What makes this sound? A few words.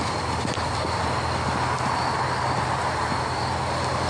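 horse hooves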